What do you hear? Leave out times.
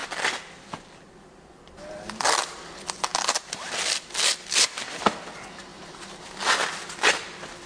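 Nylon straps, buckles and hook-and-loop panels of a bulletproof backpack plate carrier being handled as it is pulled on and converted into a vest.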